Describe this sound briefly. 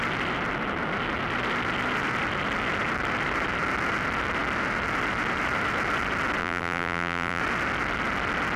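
Mosquito NRG powered hang-glider harness's two-stroke engine and propeller running steadily at cruise power, heard with wind rushing past the wing-mounted camera.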